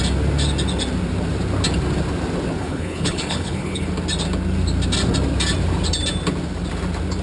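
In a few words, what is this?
off-road truck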